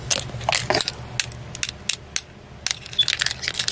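Fingers handling a small lantern and the blue and green pieces fitted along its frame, giving a dozen or so irregular sharp clicks and taps.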